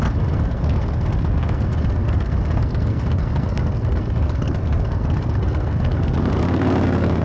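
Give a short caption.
Motorcycle engines running at low speed as a group of bikes pulls away one after another.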